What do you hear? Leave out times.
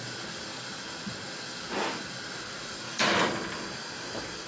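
Frying pan of sliced onions on a gas hob, the pan still cold and heating up: a steady hiss with a few knocks and scrapes of the pan.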